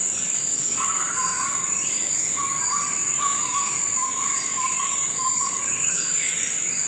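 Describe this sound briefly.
Tropical forest insect chorus at nightfall: a steady high-pitched drone with a faint pulsing trill beneath it. Short chirping calls come and go over it.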